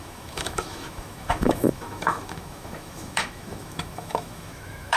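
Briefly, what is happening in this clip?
Irregular clicks, taps and light scrapes of a screwdriver and small metal parts against the painted sheet-metal shell of a Berda Snackwicher sandwich toaster during reassembly. Some knocks ring briefly.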